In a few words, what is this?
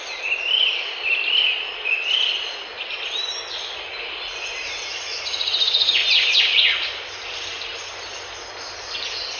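songbird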